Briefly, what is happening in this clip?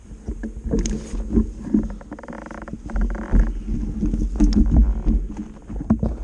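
Full-suspension electric mountain bike rattling and knocking over a rough dirt trail, with tyre noise on the dirt under a low wind rumble.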